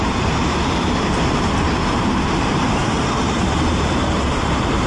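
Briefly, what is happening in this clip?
Steady road traffic noise: an even rumble and hiss of passing vehicles, with no single event standing out.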